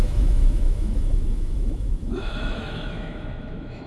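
Deep low rumble of a trailer bass hit dying away, with faint high ringing tones coming in a little over two seconds in.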